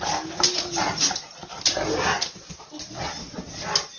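Small dogs play-fighting on a bed: short whines and yips over scuffling on the bedding.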